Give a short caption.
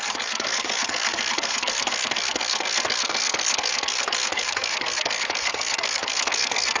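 Restored circa-1924 Lion D Type single-cylinder stationary petrol engine running steadily under its throttle governor, with an even, rapid beat.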